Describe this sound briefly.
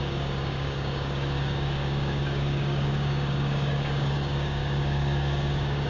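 Cessna 172M's four-cylinder Lycoming O-320 engine and propeller droning steadily, heard from inside the cockpit, over a steady rushing hiss.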